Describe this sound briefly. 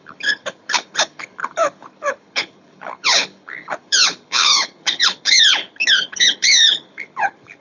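Rose-ringed parakeet making short, high-pitched squeaky chirps that sweep up and down in pitch.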